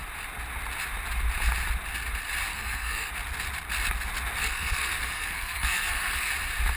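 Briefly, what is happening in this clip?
Riding noise from a bicycle on a dirt road: wind buffeting the microphone in a low, uneven rumble, over a steady hiss of tyres rolling on dirt and gravel.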